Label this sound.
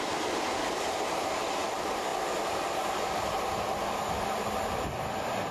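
passenger train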